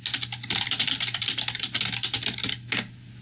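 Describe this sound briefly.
Typing on a computer keyboard: four bursts of rapid key clicks with short silent gaps between them.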